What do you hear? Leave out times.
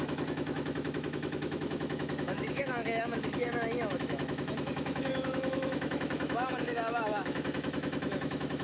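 Motorboat engine running steadily with a rapid, even chugging.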